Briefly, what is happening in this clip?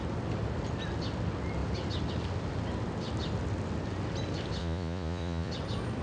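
Small birds chirping: many short, high chirps in quick clusters.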